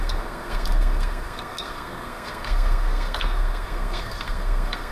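Scattered light clicks and ticks of a ground lead's metal tip being worked under the rubber anode cap of a CRT to discharge the high voltage, over a low rumble. There is no spark snap, as hardly any charge is left on the anode.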